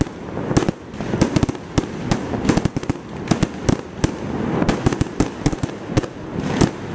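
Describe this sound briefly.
Aerial fireworks display.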